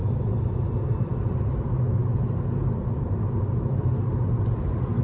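Steady low rumble of a car's engine and road noise, heard from inside the cabin while driving.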